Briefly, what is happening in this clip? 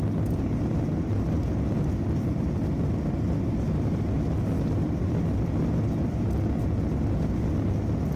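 Airbus A350-900 cabin noise in the climb: a steady low rumble of its Rolls-Royce Trent XWB engines and airflow over the fuselage.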